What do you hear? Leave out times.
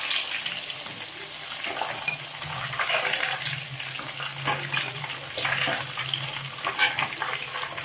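Batter-coated chicken pieces deep-frying in hot oil in a wok, a steady sizzle and crackle, with scattered clicks and scrapes of a metal slotted spatula against the pan as the pieces are lifted out. A low hum runs underneath. The sizzle is the sound the cook takes as a sign that the pieces are cooked through to the inside.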